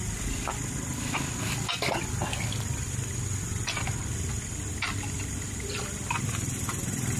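Scattered sharp knocks and small splashes from a wooden pole probed into a shallow, weedy drainage canal, the loudest two close together about two seconds in. Under them runs a steady high insect drone.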